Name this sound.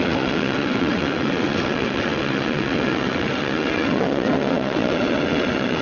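freight train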